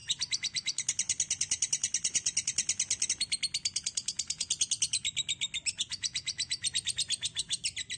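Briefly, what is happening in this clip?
Lovebird's ngekek: a long, unbroken run of rapid, shrill chattering chirps.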